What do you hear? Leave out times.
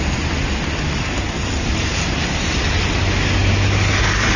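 Car driving on rain-soaked asphalt, its tyres hissing on the wet road, over a steady wash of wet-street traffic noise.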